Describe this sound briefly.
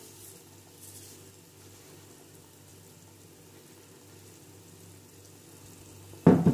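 Pot of onion, tomato and potato masala cooking in oil on the stove: a faint, steady sizzle over a low hum.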